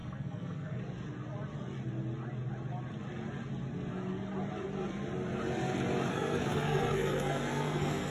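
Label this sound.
race car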